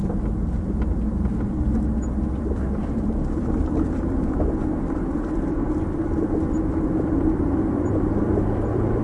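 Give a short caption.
Car driving: a steady low engine and road rumble.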